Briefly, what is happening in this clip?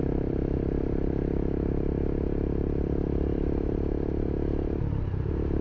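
Motorcycle engine under way, heard from the rider's seat.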